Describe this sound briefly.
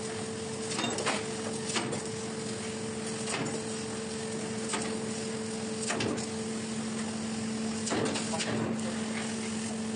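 CNC laser cutting machine cutting steel sheet: a steady two-tone machine hum over a hiss, broken by short sharp crackles and clicks at irregular intervals.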